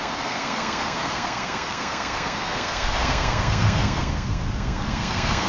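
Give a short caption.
Rushing outdoor noise of wind and surf, swelling and easing.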